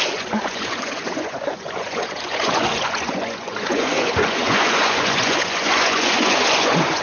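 Water rushing and splashing against a moving sea kayak's hull in choppy water, growing louder in the second half.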